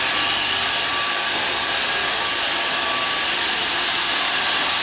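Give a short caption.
iRobot Roomba 780 robot vacuum running: a steady whirring hiss from its vacuum motor and brushes.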